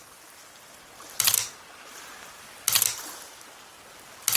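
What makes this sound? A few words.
camera shutter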